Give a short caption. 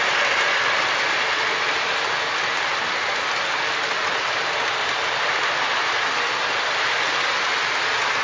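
Lionel O-gauge model freight train rolling fast over the layout track: a loud, steady rattling clatter of wheels and cars. The owner finds the train this noisy at its top speed of about 127 scale miles per hour.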